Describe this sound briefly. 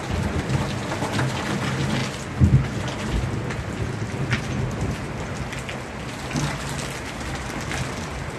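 Heavy rain pouring down, pattering on a wooden deck and splashing into open water-filled plastic barrels, with many sharp individual drop impacts over a steady hiss.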